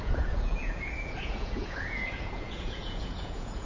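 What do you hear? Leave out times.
Songbirds chirping and trilling over a steady low outdoor rumble.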